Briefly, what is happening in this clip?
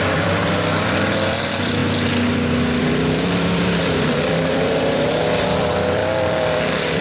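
Big-block V8 engines of mega mud trucks running hard and revving as their tires churn through a mud pit, the engine pitch rising and falling over and over.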